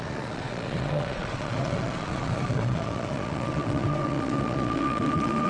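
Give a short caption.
A Sapporo streetcar approaches and runs past.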